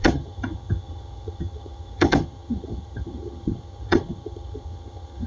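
A few sharp clicks at a computer: one near the start, a quick pair about two seconds in, and another about four seconds in. A faint steady electrical hum runs underneath.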